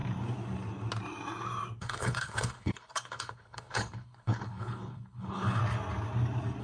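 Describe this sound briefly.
Hands handling a plastic toy fire truck.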